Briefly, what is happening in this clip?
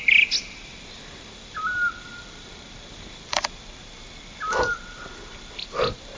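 Small bird chirping.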